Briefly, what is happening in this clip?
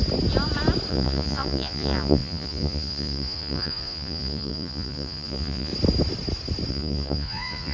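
Gusty wind buffeting the microphone, over a steady high-pitched insect drone.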